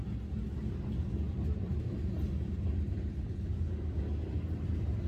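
Norfolk Southern freight train's covered hopper cars rolling past: a loud, steady rumble and clatter of steel wheels on the rails.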